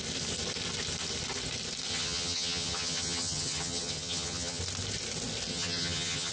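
Halved ivy gourds sizzling in hot oil in a kadhai over medium-high heat, a steady frying hiss. A spatula stirs and turns them, clicking and scraping against the pan many times.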